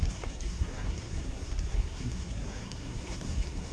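Mountain bike rolling over a dirt track, with wind buffeting the helmet-mounted microphone over a steady low rumble of tyre noise and a few scattered small clicks.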